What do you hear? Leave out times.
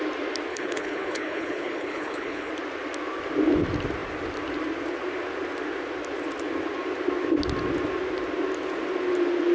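Crimped terminals being pushed into a white plastic multi-pin connector housing, each latching with a faint small click, over a steady background hiss.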